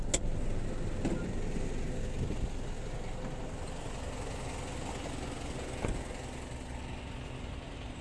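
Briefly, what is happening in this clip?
Tow truck engine running steadily, heard from inside the cab while driving slowly.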